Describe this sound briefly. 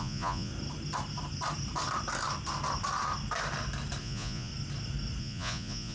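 Crickets chirping steadily in a high, even trill.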